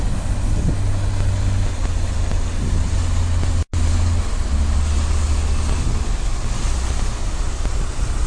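Wind buffeting the phone's microphone on an open ship deck: a loud, steady low rumble with hiss above it. The audio cuts out briefly twice, about three and a half seconds in and near the end.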